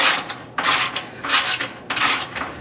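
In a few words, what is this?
ratchet wrench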